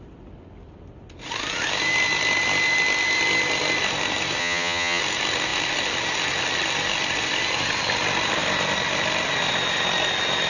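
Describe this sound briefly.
Corded electric drill driving a homemade reciprocating-saw attachment, its blade cutting through a wooden pallet board: a steady high whine.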